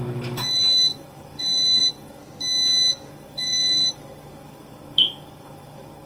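Countertop microwave oven finishing its cycle: its running hum cuts off with a click under half a second in, then it beeps four times, each beep about half a second long, signalling that the heating is done. A brief high chirp follows about four and a half seconds in.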